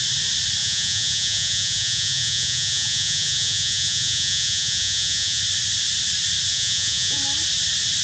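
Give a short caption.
Steady, high-pitched chorus of insects droning without pause over a faint low hum.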